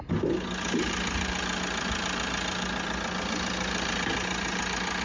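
Fiat 1.3 Multijet diesel engine idling steadily in the open engine bay, its EGR valve and intake freshly cleaned. A couple of sharp knocks come about half a second and half a second in, and a click near the end.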